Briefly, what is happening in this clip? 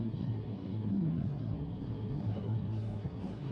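Heavy rain and wind heard from indoors behind a window pane.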